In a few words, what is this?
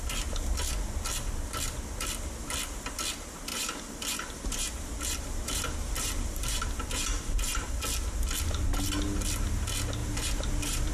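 ratchet wrench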